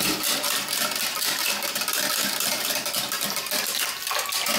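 Wire whisk beating a thin liquid mix of eggs, milk and oil in a glass bowl, its tines clicking quickly and irregularly against the glass; faint.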